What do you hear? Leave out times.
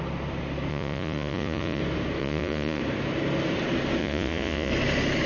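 Traffic passing on the street.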